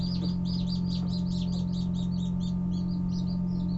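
Many newly hatched chicks peeping rapidly and without a break, over a steady low hum.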